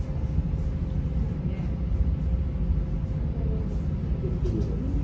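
Steady low rumble with a thin constant hum over it, and faint voices in the background near the end.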